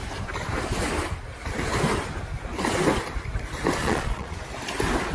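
Small waves washing up and breaking on a sandy lake beach, the sound swelling and ebbing, with wind rumbling on the microphone.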